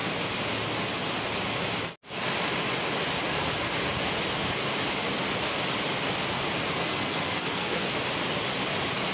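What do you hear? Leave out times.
Heavy rain pouring onto a wet asphalt road: a steady, even hiss of drops splashing on the pavement and into puddles.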